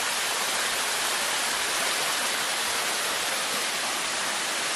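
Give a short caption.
Steady rush of falling water from a waterfall.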